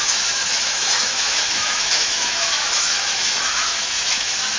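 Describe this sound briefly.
A skunk chewing strawberry, with small wet clicks and smacks scattered over a steady hiss.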